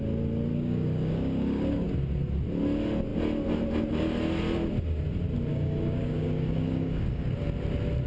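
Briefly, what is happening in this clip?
Vortech-supercharged Dodge Challenger SRT8's V8 engine heard from inside the cabin under hard driving. Its pitch rises repeatedly under acceleration and drops at gear changes and lifts.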